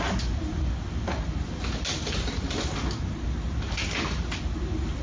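Several sharp mechanical clicks, irregularly spaced about a second apart, from a smart lever lock on a wooden test board as it is triggered from a phone app.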